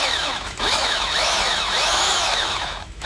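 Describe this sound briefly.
Electric pole saw's chain running and cutting into a tree limb in several runs, its whine swooping up and down in pitch as the chain bites into the wood.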